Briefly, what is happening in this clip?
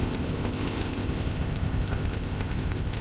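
Rental kart's small engine running at speed, its pitch rising and falling through the corners, under heavy wind and rain noise on the onboard microphone.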